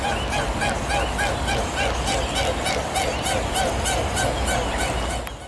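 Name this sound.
waterfowl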